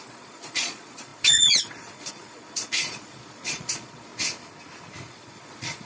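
Caged rose-ringed parakeet giving short, sharp high calls every half second or so, with one louder call about one and a half seconds in whose pitch bends up and down.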